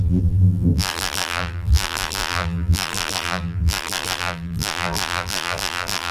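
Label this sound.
pistol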